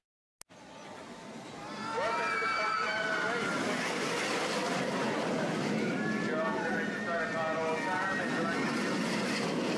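Roller coaster train running along its track, the noise swelling over about two seconds and then holding loud, with riders screaming over it.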